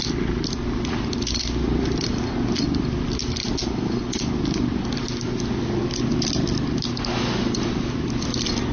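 Cat purring steadily while it rubs its head against beaded bracelets on a wrist, setting the glass and stone beads clicking and clattering against each other in irregular bursts.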